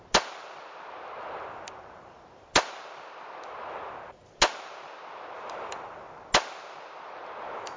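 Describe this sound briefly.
A quick run of small metallic clicks as the Makarov pistol is put back together.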